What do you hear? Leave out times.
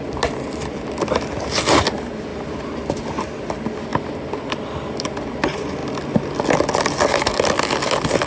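Hands tearing and working at a toy car's cardboard-and-plastic blister pack.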